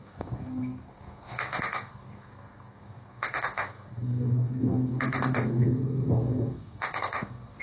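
Xiaomi smart wireless switch button pressed repeatedly, clicking in four quick clusters of three or four clicks each, about two seconds apart. A faint low murmur sounds in the background through the middle.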